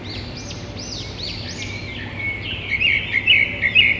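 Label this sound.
bird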